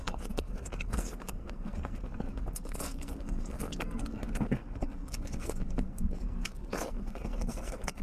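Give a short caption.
Close-up eating sounds of a person peeling and eating shrimp: chewing and mouth noises with many short sharp clicks and crackles, over a steady low hum.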